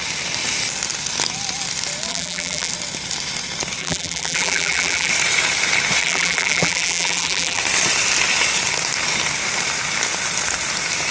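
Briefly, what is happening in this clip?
Pork belly slices sizzling on a hot griddle over a wood-fired camp stove, a dense hiss with scattered pops.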